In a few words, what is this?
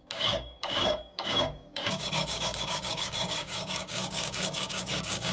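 file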